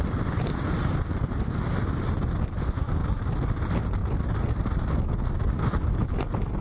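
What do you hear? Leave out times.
Bass boat running at speed across open water: a steady loud rush of wind over the microphone.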